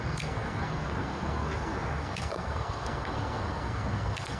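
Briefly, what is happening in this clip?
Evzone guards' hobnailed tsarouchia clogs striking the marble pavement in the slow ceremonial march.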